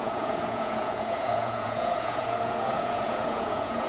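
Battery-powered Plarail toy trains running on plastic track: a steady whir of their small electric motors mixed with the rattle of the wheels on the track.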